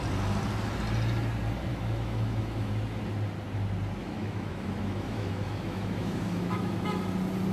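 Road traffic on a city street: a steady low engine drone with tyre noise as cars and motorcycles pass.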